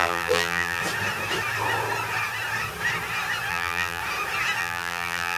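A large flock of snow geese calling overhead: a dense chorus of many overlapping high honks, with no single call standing out.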